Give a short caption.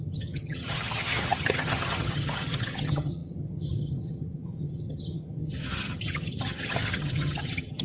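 Handfuls of dry red dirt crumbled by hand into a basin of water, heard as three stretches of fizzing, splashing hiss with pauses between them.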